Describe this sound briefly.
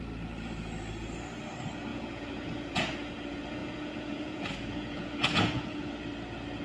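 Komatsu PC78US mini excavator's diesel engine running steadily while it digs. Several short, sharp knocks from the machine's work come over it.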